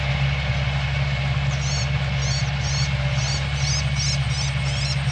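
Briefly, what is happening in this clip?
Steady low engine hum running throughout.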